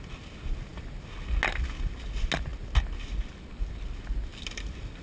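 Three sharp cracks, the first the loudest, within about a second and a half, then a brief rustle of leaves and brush.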